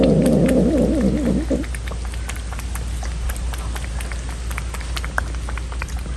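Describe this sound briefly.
Cats eating sardines from a can: wet chewing and licking clicks.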